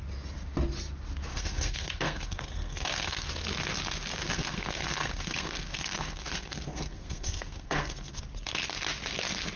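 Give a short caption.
Blocks of gym chalk being crushed and crumbled in the hands: dense gritty crunching with sharp snaps as pieces break off.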